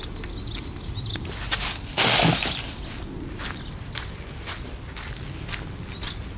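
Footsteps of someone walking outdoors, about two steps a second, with small birds chirping now and then. A brief loud burst of noise comes about two seconds in, and near the end the outdoor sound cuts off to quiet room tone.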